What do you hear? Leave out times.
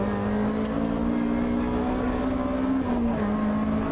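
Toyota Corolla GT's 1.6-litre four-cylinder rally engine, heard from inside the cabin, driven hard through the gears. Its pitch climbs and drops sharply at each upshift, with a couple of deeper drops as the driver lifts off and gets back on the throttle.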